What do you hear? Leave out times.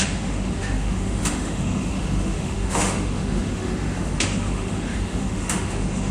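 Lavash bakery machinery, a roller dough sheeter feeding a conveyor oven, running with a steady low hum.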